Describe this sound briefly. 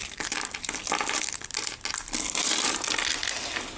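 Dry soap crunching as it is crushed. First come separate sharp snaps.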